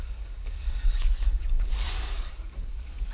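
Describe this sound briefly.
Water sloshing and splashing around a fishing boat over a steady low rumble.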